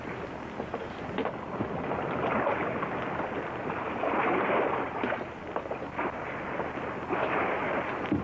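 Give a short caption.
Wind and sea waves washing around a small sailing boat: a noisy rush that swells and eases several times, with a couple of short knocks.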